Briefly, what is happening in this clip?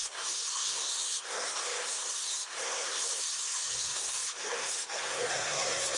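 Handheld angle grinder cutting through a steel chassis frame rail.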